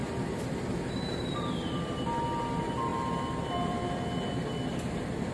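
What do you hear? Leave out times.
CC 203 diesel-electric locomotive running at the platform.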